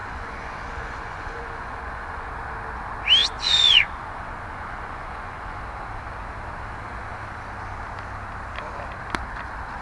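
A short two-part whistle near the camera, sliding up and then back down, about two and a half seconds in, of the kind used to call dogs. Under it runs a steady low rumble.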